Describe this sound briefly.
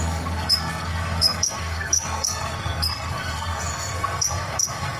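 Male Van Hasselt's sunbird (kolibri ninja) singing.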